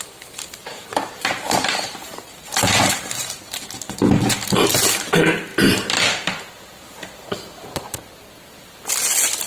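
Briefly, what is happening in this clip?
Clear plastic bag crinkling and rustling in irregular bursts as a new drill's cord and chuck key are unwrapped by hand, with a few sharp knocks from handling.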